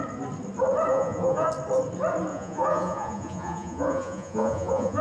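A dog barking faintly over and over, about two short barks a second.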